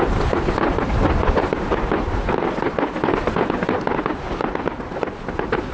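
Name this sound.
fireworks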